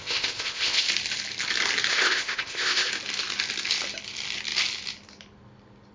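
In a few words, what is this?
plastic bag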